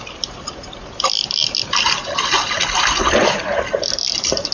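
A hooked king mackerel thrashing at the surface beside the boat, splashing irregularly from about a second in.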